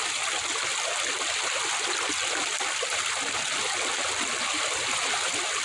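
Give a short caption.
Small, shallow stream flowing steadily over rocks: an even, unbroken sound of running water, mostly high and hissy.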